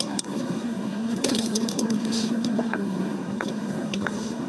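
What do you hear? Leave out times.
Scattered light clicks and knocks of fishing gear being handled on a paddleboard, about five of them, over a steady low hum.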